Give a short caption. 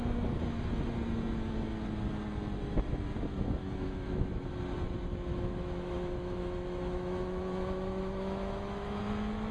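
Suzuki GSX-R 1000's inline-four engine under way.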